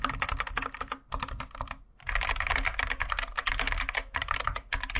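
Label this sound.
computer keyboard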